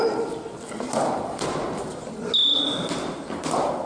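Badminton rally: rackets striking the shuttlecock with sharp cracks, three or four hits a second or so apart, with a brief high sneaker squeak on the wooden gym floor midway.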